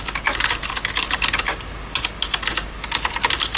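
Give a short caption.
Touch typing at about 60 words per minute on a KBParadise V60 Mini mechanical keyboard with tactile Cherry MX Clear switches: a dense, uneven run of key clacks with a few brief pauses.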